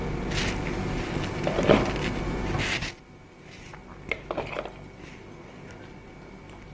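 Metal ladle scooping thick con carne of mince and kidney beans out of a slow cooker pot: faint scrapes and soft squelches over quiet room noise. About three seconds in, the background drops away to near silence, leaving only a few faint scrapes.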